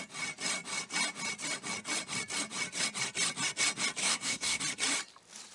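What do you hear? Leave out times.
A blade cutting dry wood for a tent peg.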